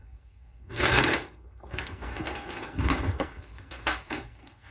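Paper takeout bag and wrapper crinkling and rustling in someone's hands, with one louder rustle about a second in, then irregular crackles and crinkles.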